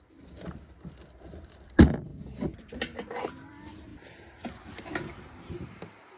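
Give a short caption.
Scattered light clicks and handling noises as a hand works the metal hook of a boat trailer's winch strap.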